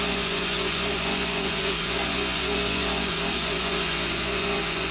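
JOOLTOOL rotary tool running steadily at constant speed, a steady motor hum, with a 120-grit abrasive fitted on its flex shaft for refinishing a griddle.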